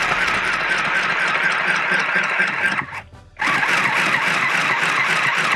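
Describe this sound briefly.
Varmax Mini sewing machine running, its small motor driving the needle through a thick denim jeans hem.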